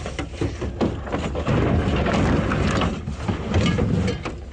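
A large metal microwave oven being shoved and slid into a pickup truck's bed: a run of irregular knocks, bumps and scraping, busiest in the middle and easing off near the end.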